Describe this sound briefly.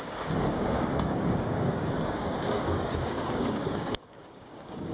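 Hail and heavy rain pelting down on a yard and roof: a dense hiss with scattered sharp ticks of stones striking, and a deep rumble underneath.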